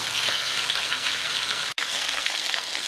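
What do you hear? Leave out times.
Chicken thigh quarters shallow-frying in hot oil in a metal wok, sizzling steadily.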